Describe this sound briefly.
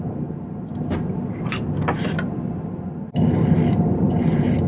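A few light metal clicks and taps.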